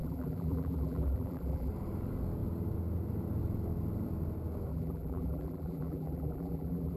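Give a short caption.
Small boat outboard motor running steadily, pushing a jon boat across a river, with water rushing along the hull.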